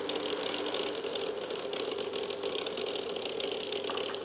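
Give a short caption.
Small food processor's motor running steadily, blending a watercress and garlic dressing as vinegar and light soy sauce are poured in through the lid.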